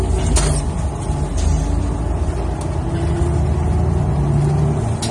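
Bus engine and road rumble heard from inside a moving bus, a steady low drone, with a short click about half a second in.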